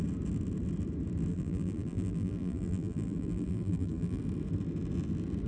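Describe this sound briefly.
Inside the cabin of a Boeing 737-900 at takeoff.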